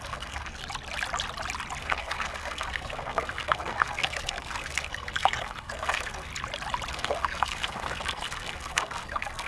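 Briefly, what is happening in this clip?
A small stream trickling over mossy rocks and splashing into a shallow pool: a steady, even babble of many little splashes.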